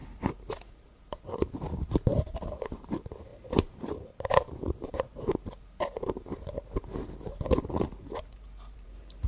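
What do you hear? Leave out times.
Close-miked handling sounds: a scatter of small taps and clicks.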